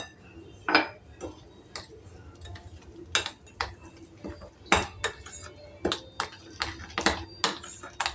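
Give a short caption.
Metal spoon clinking and scraping against a bowl while stirring milk into ground biscuit powder: irregular sharp taps.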